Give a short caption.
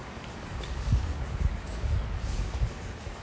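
Handling noises from fitting a timing chain and its chain guide onto a Honda R18 engine block: irregular soft low knocks.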